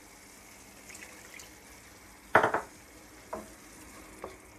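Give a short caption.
Watered-down tomato-onion masala sizzling gently in a stainless steel pot as it comes up to the boil. A wooden spatula knocks against the pot a few times.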